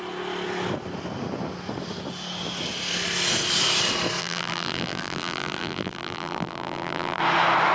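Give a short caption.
Airbus A350 XWB's Rolls-Royce Trent XWB jet engines running at taxi power.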